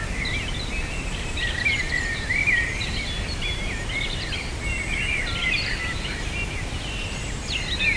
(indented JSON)
{
  "title": "Saint-Laurent-le-Minier, France - Birds on the morning",
  "date": "2011-05-12 04:50:00",
  "description": "Birds awakening, early on the morning, pure poetic moment.",
  "latitude": "43.92",
  "longitude": "3.62",
  "altitude": "358",
  "timezone": "Europe/Paris"
}